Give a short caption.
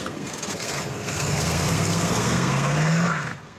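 A 1970s Chevrolet Camaro's engine revving and pulling away.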